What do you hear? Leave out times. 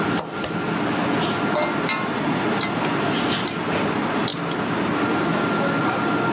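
Cleaver chopping through shellfish legs on a wooden cutting board.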